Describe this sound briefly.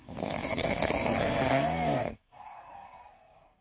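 Sleeping domestic cat snoring.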